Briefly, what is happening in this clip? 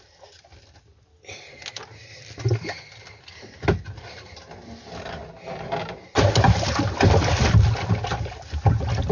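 A large hooked tuna splashing and thrashing against the side of a small wooden fishing boat.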